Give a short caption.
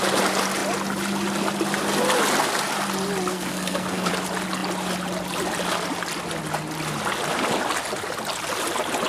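Shallow lake water trickling and splashing over a rock ledge as a toddler kicks and pats at it, with many small splashes.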